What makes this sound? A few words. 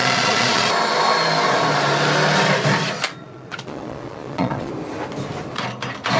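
power drill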